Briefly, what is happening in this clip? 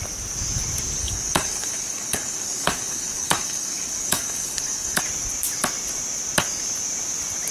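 Machete blade chopping cooked meat on a small wooden board.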